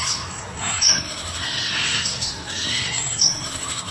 Mile End, Colchester, Essex, UK - Noisy birds in Highwoods Country Park
Birds of various types being rather raucous in the woods. Best listened with headphones.